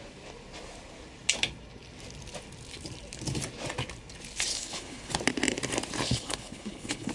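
Rustling and crinkling of a bunch of dandelion leaves being handled and put into a guinea pig cage, with scattered light clicks and taps, growing busier from about halfway.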